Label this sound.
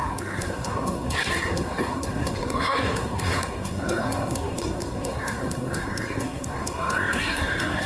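child voice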